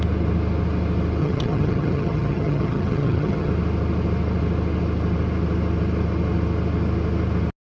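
Hyundai Grand Starex van's engine idling steadily, an even low hum heard from inside the cabin; it cuts off suddenly near the end.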